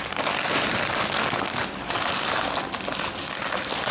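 Plastic courier mailer bag and bubble wrap crinkling and rustling as hands pull a wrapped item out of a torn-open package. There are louder rustles under a second in and again near the end.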